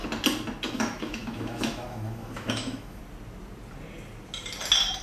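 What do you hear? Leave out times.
Metal parts of a meat grinder's head being handled and taken apart: a run of short knocks and scrapes.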